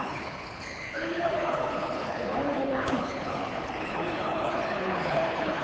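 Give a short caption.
Badminton rackets striking shuttlecocks again and again on the surrounding courts, with a few short shoe squeaks on the court floor and players' voices, all echoing in a large hall.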